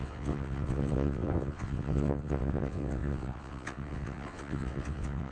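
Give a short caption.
Miniature railway locomotive running as the train rolls slowly along the track, a steady low engine sound with a few sharp clicks scattered through.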